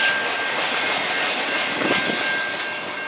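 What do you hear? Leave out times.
Intermodal freight train's well cars rolling past at speed: steady wheel-on-rail rumble with scattered clanks, plus a steady high whine.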